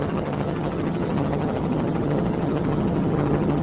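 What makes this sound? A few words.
noise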